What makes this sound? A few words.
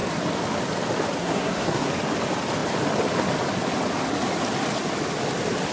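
stream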